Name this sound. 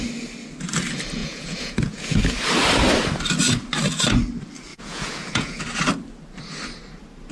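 cordless drill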